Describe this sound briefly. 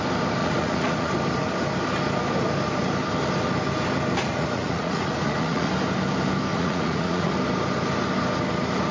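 Fendt 310 Vario tractor engine running steadily while its front loader stacks round hay bales.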